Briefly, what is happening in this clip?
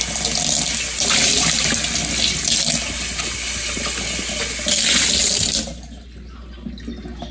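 Kitchen tap running into a sink.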